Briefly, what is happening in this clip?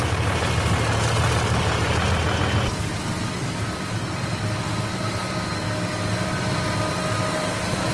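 Farm tractor engines running steadily.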